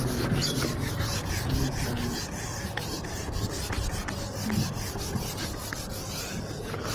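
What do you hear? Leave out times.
Handheld eraser scrubbing marker off a whiteboard in rapid back-and-forth strokes, with a few light knocks of the eraser against the board.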